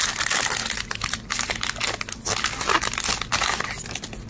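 Foil Pokémon booster pack being torn open and crinkled by hand: a fast run of crackling rustles that thins out near the end.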